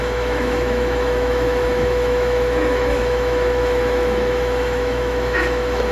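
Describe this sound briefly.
Garlic being handled and cut on a wooden cutting board: scattered taps and clicks.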